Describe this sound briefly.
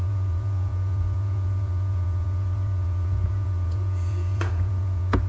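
Steady electrical hum with a faint buzz of higher tones over it, broken by a handful of sharp computer mouse clicks.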